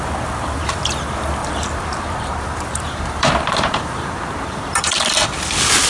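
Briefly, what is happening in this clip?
Plastic cling wrap crinkling and rustling as it is peeled back from a tub of liquid, with scattered clicks and knocks of wet plastic computer case parts being handled, over a steady low rumble.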